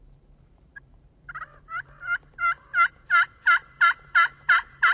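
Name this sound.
turkey call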